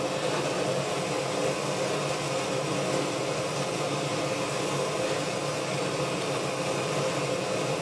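Steady hiss and hum from a noisy amplifier left switched on, with a faint steady tone in it. The owner blames the amplifier for the noise and expects it to blow up.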